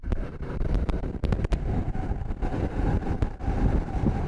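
BMW F900R motorcycle being ridden: its parallel-twin engine running under a steady low rumble of road and wind noise, with a few sharp clicks in the first two seconds.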